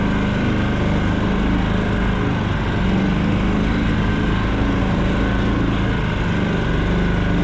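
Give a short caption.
An engine running steadily and loudly, its drone unbroken, with no change in speed.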